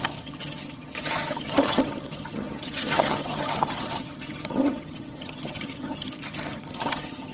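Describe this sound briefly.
A dusty charcoal slab being broken and crumbled by hand over a tub of water: irregular crunching and crackling, with small pieces dropping into the water.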